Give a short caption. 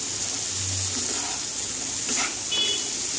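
Diced vegetables sizzling in oil in a non-stick frying pan over a gas flame that has just been turned up, stirred and scraped with a wooden spatula.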